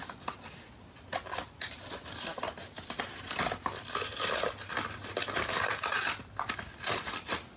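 Clear plastic blister and card backing of a Matchbox diecast toy pack being pulled apart by hand: irregular crinkling and crackling with sharp snaps of the plastic, the loudest about halfway through.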